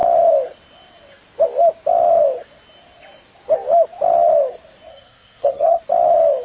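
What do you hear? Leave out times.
Spotted dove (tekukur) cooing.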